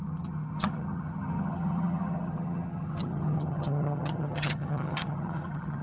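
An old car's engine idling, its hum stepping down to a lower, steady idle about halfway through, with a few sharp clicks from inside the cabin.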